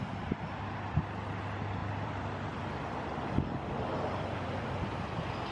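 Steady rushing of water pouring over a river dam's spillway, with wind buffeting the microphone in a few brief low thumps.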